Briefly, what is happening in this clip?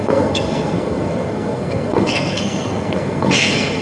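Tennis rally on a hard court.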